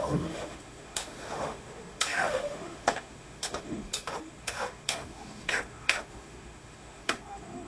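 Metal utensil knocking and scraping against a non-stick wok while chicken pieces are stirred in broth: a dozen or so irregular sharp clicks, with a few longer scrapes near the start and about one and a half seconds in.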